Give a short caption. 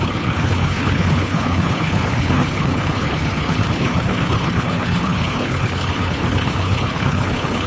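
Small engine of a tracked rice-hauling cart running under load as it hauls sacks of rice up a slope.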